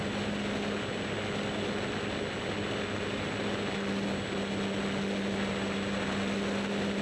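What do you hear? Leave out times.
Electric motor and propeller of an Apprentice S15E RC trainer plane in flight: a steady humming whine over rushing wind on the wing-mounted camera.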